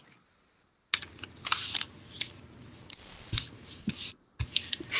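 Paper rustling and crinkling in short, irregular, faint bursts as a sheet of origami paper is handled and folded, heard through video-call audio that is cut to dead silence for about the first second.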